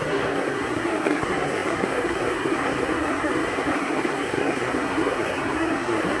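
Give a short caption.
A simple robot vacuum cleaner running, heard up close: a steady whir of its motor and brushes. Now and then there is a sharp knock as its bumper runs into furniture, the way a bump-sensing robot finds its way by feel.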